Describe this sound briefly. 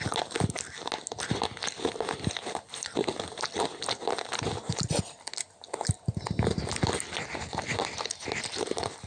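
Close-up crunching and chewing of broken baked-clay pot pieces: dense, crisp cracks and grinding in the mouth.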